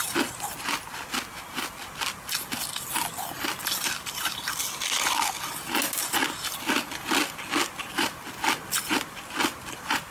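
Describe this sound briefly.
A person biting off and chewing pieces of a hard, crystalline stick.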